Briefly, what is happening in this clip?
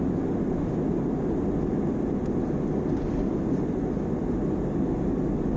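Jet airliner cabin noise during the takeoff roll, engines at takeoff power: a loud, steady rush.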